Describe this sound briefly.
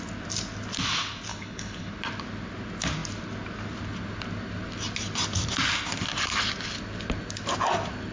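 Kitchen knife cutting and scraping through raw mackerel on a plastic cutting board, with irregular sharp taps and knocks of the blade on the board.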